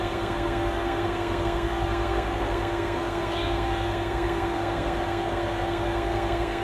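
Steady machine hum with a constant pitched tone over a low rumble and even hiss, unchanging throughout.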